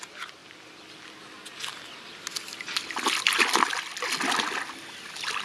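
Bare feet wading into shallow water, splashing and sloshing with each step; the splashes are loudest a little past halfway.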